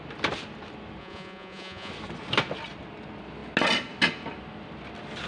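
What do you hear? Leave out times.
Discarded items being handled and shifted in a bin: a few sharp knocks and clatters of hard plastic.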